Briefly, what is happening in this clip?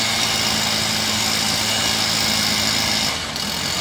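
Excavator's diesel engine running steadily at a constant pitch, dropping briefly a few times as the hydraulics take load.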